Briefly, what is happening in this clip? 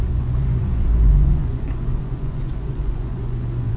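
Steady low rumble, a hum made of a few deep tones, with no other sound over it.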